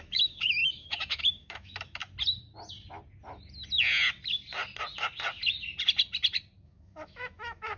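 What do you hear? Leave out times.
Male Javan myna chattering and singing: fast runs of clicks, sweeping whistles and harsh squawky notes, broken by a few short pauses.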